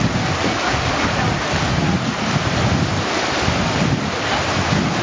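Whitewater river rapids rushing steadily and loudly, with an uneven low rumble underneath.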